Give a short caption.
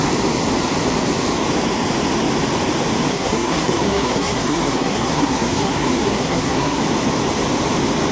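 Steady rushing of fast river water tumbling over rocks in whitewater rapids.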